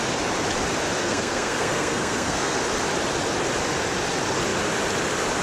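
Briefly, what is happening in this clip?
Rushing mountain creek.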